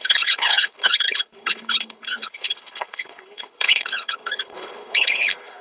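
Plastic packaging crinkling and small plastic and card parts clicking as they are unwrapped and handled, in quick, irregular snaps and rustles.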